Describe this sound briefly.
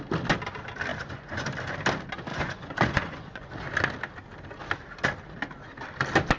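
Stiga Play Off table hockey game in play: quick, irregular plastic clicks and clatter as the control rods are pushed, pulled and twisted and the plastic players strike the puck.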